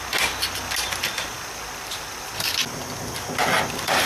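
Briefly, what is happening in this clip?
Screwdriver prying a steel shifter lever off its shaft on a 42RH/A500 automatic transmission case: a string of sharp metal clicks and scrapes.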